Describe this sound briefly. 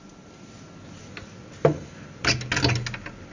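A door lock and handle being worked by hand.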